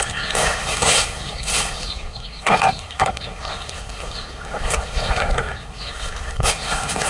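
Footsteps and rustling through dry plastic rubbish as someone scavenges. About two and a half seconds in there is a sharp clatter of hard objects: two quick knocks, then a third just after.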